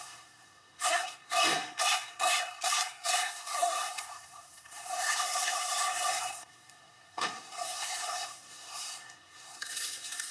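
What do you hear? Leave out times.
Whole dried red chillies rattling and skittering in a nonstick frying pan as it is shaken and moved over a gas burner to dry-roast them, with many quick clicks and scrapes of the pan.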